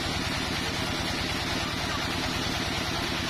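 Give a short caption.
Sawmill's engine running steadily at idle, an even rapid pulse with no change in speed, while no log is being cut.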